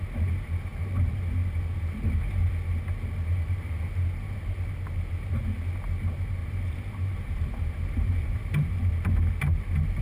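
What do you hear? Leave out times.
Steady low rumble of wind and water around a small fishing boat.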